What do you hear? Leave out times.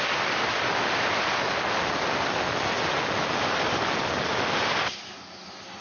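Air plasma cutter (MultiPro CUT65 G-SB, set to 65 amps) cutting steel plate: a loud, steady hiss of the plasma arc and compressed air.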